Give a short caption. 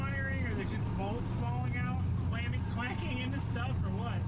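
LS V8 engine of a swapped Mazda RX7, heard from inside the stripped cabin, pulling through the gears: its note climbs in pitch several times and drops back at each shift.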